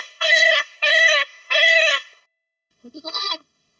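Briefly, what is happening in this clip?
Animal calls: a quick run of about a dozen short, evenly spaced high calls, each rising and falling in pitch, one of them longer.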